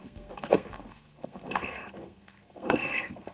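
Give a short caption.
Metal spoon scraping and clinking against a porcelain bowl in irregular strokes, stirring a thick fluffy slime of shaving cream and glue. The mixture is just starting to come away from the sides of the bowl.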